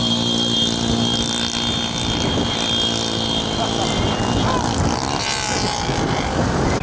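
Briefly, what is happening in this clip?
Motorcycles and cars of a road convoy running along at speed, with wind on the microphone. A high, wavering whistle sounds on and off.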